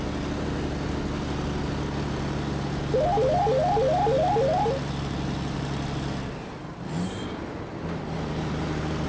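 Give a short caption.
Truck engine idling steadily.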